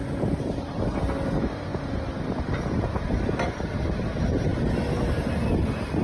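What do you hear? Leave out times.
Farm loader engine running steadily.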